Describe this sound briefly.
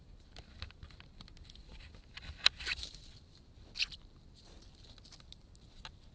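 A furry animal rubbing and nosing against a trail camera's housing right at the microphone.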